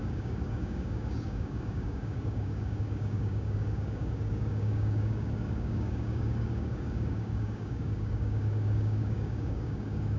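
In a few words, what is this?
aircraft engine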